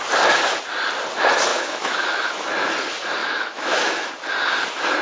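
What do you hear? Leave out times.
A man breathing hard while wading through marsh grass in waders.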